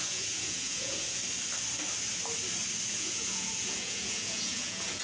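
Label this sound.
kitchen knife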